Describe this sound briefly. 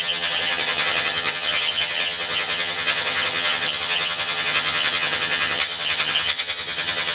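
Early flat-base Mamod SE1 toy steam engine running fast under steam, its single oscillating cylinder chuffing in a rapid, even rhythm as the flywheel spins.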